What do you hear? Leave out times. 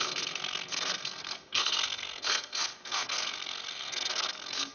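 Small Bolt RC boat's electric motor and flexible drive shaft run in short throttle bursts with the propeller spinning in the air, a harsh whirring that starts and stops again and again.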